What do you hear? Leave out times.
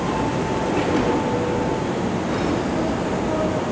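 Izukyu 8000-series electric train standing at the platform with a steady hum.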